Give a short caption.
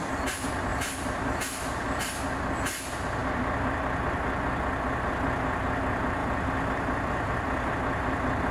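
Fire engine's diesel engine running while the brake pedal is pumped.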